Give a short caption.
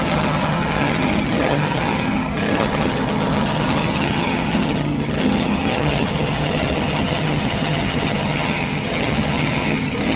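Several motorcycle engines revving together, loud and continuous, their pitch rising and falling over and over.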